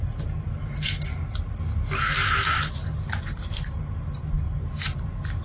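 Small handling sounds of fingers turning a masking-tape-wrapped die-cast car body: scattered light clicks and ticks, with a brief rustle of tape about two seconds in.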